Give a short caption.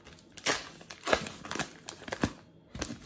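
Plastic trading-card packet being torn open and pulled apart by hand.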